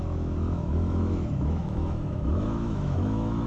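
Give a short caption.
Yamaha WR250R's single-cylinder four-stroke engine running hard.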